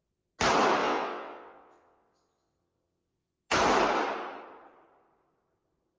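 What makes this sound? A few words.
gunshot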